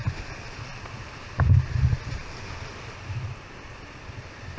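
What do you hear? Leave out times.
White-water rapids rushing and splashing around a kayak, with wind rumbling on the microphone.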